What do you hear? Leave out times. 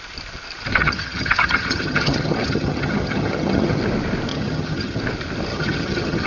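Mountain bike rolling fast down a dirt and rock singletrack.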